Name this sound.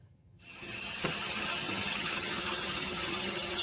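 rotary tool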